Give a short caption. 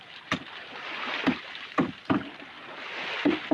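Water washing and sloshing against a small boat in slow swells.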